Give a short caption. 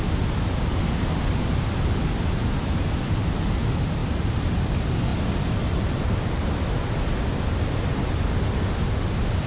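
Steady, loud rush of falling and fast-flowing water from Melincourt waterfall and the stream beside the path.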